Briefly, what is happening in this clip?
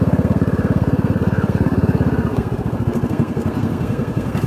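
Motorcycle engine running at low road speed close to the microphone.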